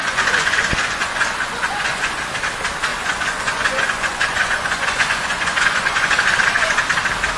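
Miniature live-steam locomotive chuffing in quick, even beats as it pulls a loaded passenger train along the track.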